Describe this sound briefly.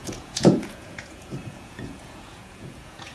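Silicone spatula stirring thick, wet slime in a glass mixing bowl.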